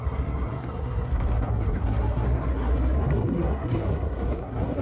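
A 1979 Kenworth W900A's diesel engine running at idle seconds after a cold-morning start, a little louder around the middle. A single sharp click near four seconds in.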